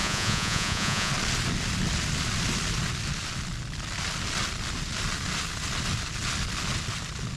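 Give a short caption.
Strong wind buffeting and hail drumming on a Fjallraven Abisko Lite 2 tent, heard from inside.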